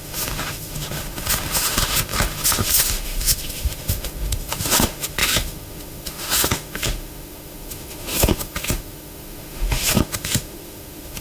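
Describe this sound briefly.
Foil wrapper of a Magic.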